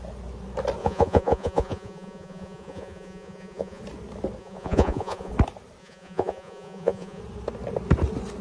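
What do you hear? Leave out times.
Honeybees buzzing steadily around an opened mini mating nuc, with knocks and taps from the plastic frames and foam box parts being handled.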